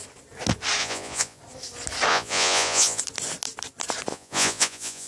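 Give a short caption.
Handling noise from a phone being moved about while filming.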